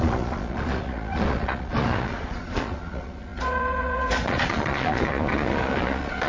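Hankai Tramway Mo161-type tram with nose-suspended motors, its running noise fading as it slows to a halt. About three and a half seconds in a short steady buzzer sounds, followed by clattering clicks and a rush of noise as the doors open.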